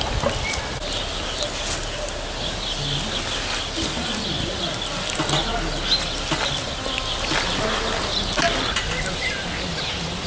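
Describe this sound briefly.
Hands rubbing herb butter over a raw turkey on a metal tray.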